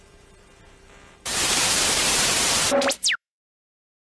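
A loud burst of white-noise static, about a second and a half long, starting abruptly after faint room tone. It ends in a quick falling whistle and then cuts to dead silence, a video-editing transition effect leading into a new section.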